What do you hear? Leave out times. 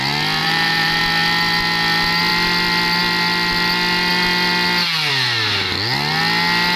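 Maruyama 26 cc two-stroke brush cutter engine idling.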